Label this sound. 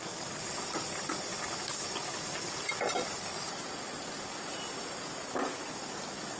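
frying pan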